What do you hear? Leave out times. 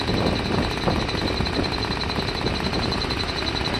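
Zhengyang CTQ-D100YA2 crawler drill rig drilling a blast hole in rock: the air-driven down-the-hole hammer's rapid, steady hammering, with a constant high whine over it.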